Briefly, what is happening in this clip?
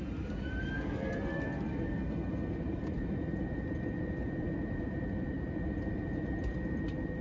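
Jet airliner engines heard from inside the cabin, spooling up for the takeoff roll.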